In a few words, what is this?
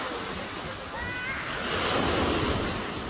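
ocean waves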